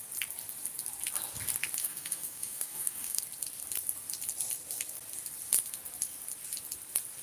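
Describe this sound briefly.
Rain falling steadily: an even hiss with many small, irregular ticks of raindrops hitting nearby surfaces.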